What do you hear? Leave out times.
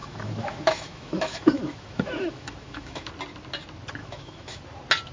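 Eating utensils clicking and scraping against plates as people eat stir-fried noodles: an irregular run of sharp clicks.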